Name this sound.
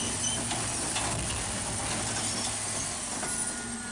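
heavy machinery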